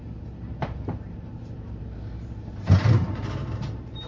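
Metal oven rack being pushed back into an oven, a rattling metal scrape about three seconds in, after two light clicks.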